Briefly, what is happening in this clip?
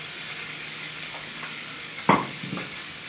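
Meat frying on a griddle: a steady sizzle.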